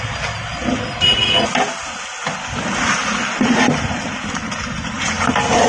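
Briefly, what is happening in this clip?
Long-handled metal spatula stirring chicken and tomatoes in a large metal cooking pot, scraping and knocking sharply against the pot several times.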